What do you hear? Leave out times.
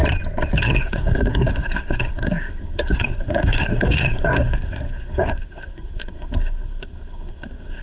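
Wind gusting over a hang glider on launch and buffeting the glider-mounted camera's microphone, with irregular rustles and knocks.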